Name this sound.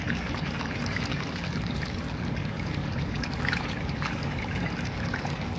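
water pouring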